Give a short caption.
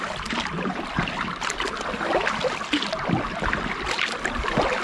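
Kayak paddle strokes through calm water: the blades dipping and pulling, with irregular drips and small splashes.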